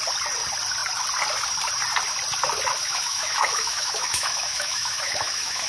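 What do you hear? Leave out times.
Steady high-pitched insect chorus over a small stream trickling among rocks.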